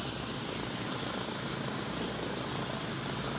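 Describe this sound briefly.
Harvard trainers' Pratt & Whitney R-1340 radial engines running with propeller noise, steady and loud.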